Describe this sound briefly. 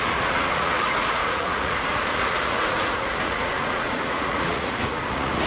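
JR Freight DD51 twin-engine diesel-hydraulic locomotive approaching and passing with its engines running, growing steadily louder.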